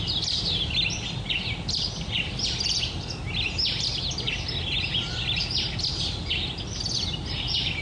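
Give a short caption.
Dawn chorus of many small birds chirping rapidly and without pause in the trees, over a steady low background rumble.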